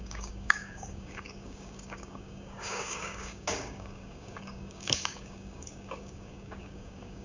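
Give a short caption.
Close-up mouth sounds of a person chewing and biting into a nasi kandar meal of rice and fried chicken. Quiet chewing is broken by scattered crunches at irregular intervals.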